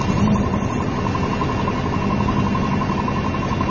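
A patrol truck's engine idling steadily, with a faint rapid pulsing running through the hum. There is a brief rustle about half a second in.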